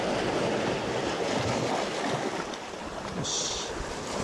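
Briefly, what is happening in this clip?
Waves washing on the shore, swelling and easing, with wind buffeting the microphone.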